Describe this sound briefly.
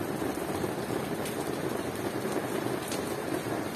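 Steady rain falling on roofs and a wet street, an even hiss that holds at one level throughout.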